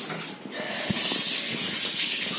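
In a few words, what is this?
hiss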